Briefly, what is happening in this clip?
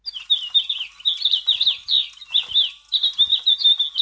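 Sound-activated toy eastern rosella playing recorded bird chirps through its small speaker.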